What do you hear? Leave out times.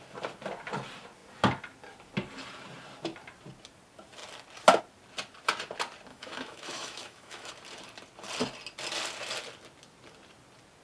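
Rummaging in a wooden desk drawer: the drawer sliding, and objects knocking and clattering against the wood, with rustling, in irregular bursts.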